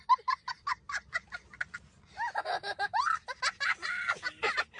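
A young boy laughing: a quick run of short high-pitched laughs, then after a short pause longer squealing laughs that slide up and down in pitch.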